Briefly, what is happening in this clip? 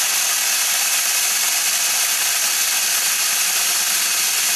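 SPITZNAS pneumatic chainsaw with a planer-tooth chain cutting through a thick-walled Delrin plastic pipe: the air-driven saw runs with a steady high rushing whir as the chain cuts the plastic.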